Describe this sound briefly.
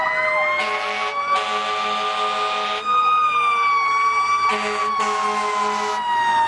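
Fire engine sirens passing close by.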